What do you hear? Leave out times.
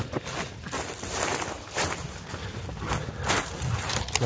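Hurried footsteps crunching and rustling through dry fallen leaves and twigs on the forest floor, with a couple of stretches of heavy breathing.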